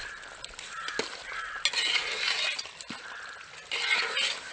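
Crows cawing several times, with a few sharp clinks of a ladle against a steel cooking pot as a thick chicken curry is stirred.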